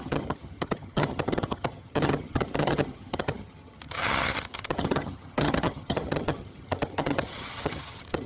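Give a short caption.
Fireworks going off in quick, irregular succession: many sharp bangs of aerial bursts, with stretches of dense crackling from crackling stars.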